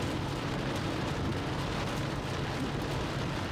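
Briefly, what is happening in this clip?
Heavy typhoon rain pelting a moving car in a steady, dense downpour, mixed with the hiss of tyres on the flooded road and a faint low engine hum.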